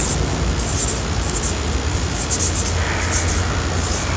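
Marker pen squeaking and scratching on a whiteboard in a series of short, faint strokes as words are written, over a low steady hum.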